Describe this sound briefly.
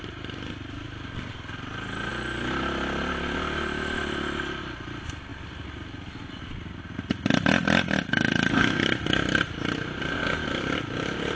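Honda TRX450 quad's single-cylinder four-stroke engine revving up and down under hard riding.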